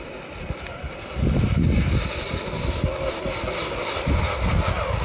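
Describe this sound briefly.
Whine of an RC4WD Trail Finder 2 scale crawler's electric motor and geartrain as it drives.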